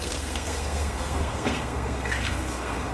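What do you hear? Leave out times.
Wet clay being centred by hand on a spinning potter's wheel: a steady low hum from the wheel under soft wet squelching, splashes and drips of water and slip.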